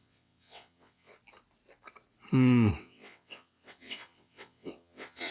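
Close-up chewing of a bite of steak, with small wet mouth clicks, and a man's pleased hummed "mmm" falling in pitch about two and a half seconds in. A knife clinks sharply on the ceramic plate, with a brief ring, near the end.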